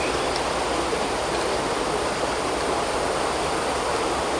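Steady, even rushing of flowing river water.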